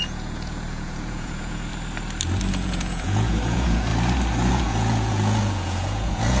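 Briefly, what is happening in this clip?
Off-road vehicle's engine running and revving up and down under load.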